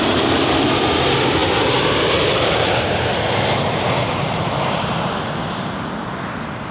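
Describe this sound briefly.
Boeing 767-400ER jet on landing approach passing overhead.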